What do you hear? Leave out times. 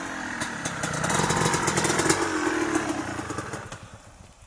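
Off-road motorcycle approaching along a muddy track.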